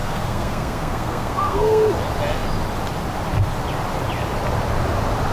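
A short bird call about one and a half seconds in: a falling note followed by a low, rounded hoot-like note, over steady outdoor background noise. A single low thump about three seconds in.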